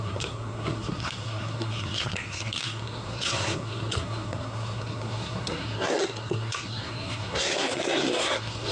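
Raw red prawn being peeled by hand in plastic gloves, close up: the shell crackles and snaps in a run of small clicks, with a few louder crackling, squishy bursts in the second half as the head and shell are pulled apart.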